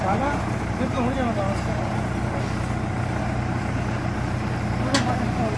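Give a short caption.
Tractor engine running steadily while it drives a tractor-mounted concrete mixer, with voices in the background.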